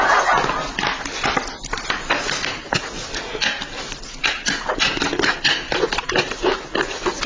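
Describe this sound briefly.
Close-up eating sounds.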